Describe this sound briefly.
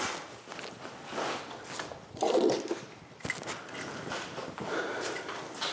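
Old, stiff aircraft wing fabric rustling and crackling in irregular bursts as it is handled and pulled loose from a wooden wing, mixed with footsteps on a floor strewn with fabric scraps.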